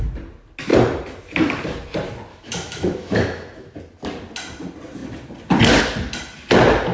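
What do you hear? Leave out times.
Irregular knocks and thuds as a long piece of wooden crown molding is handled, bumped and pressed up against the ceiling.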